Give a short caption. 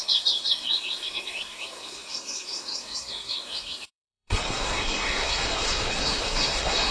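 A small songbird's rapid, chattering trill that falls in pitch. After a brief gap comes a steady rushing hiss with scattered high chirps and calls from several birds.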